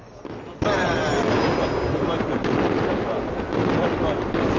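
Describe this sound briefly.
Fireworks shells bursting in quick succession.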